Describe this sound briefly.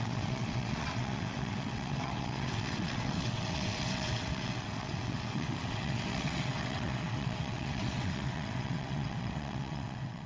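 John Deere combine harvester running while harvesting grain maize: a steady, loud mechanical drone with a thin whine above it and occasional crackling.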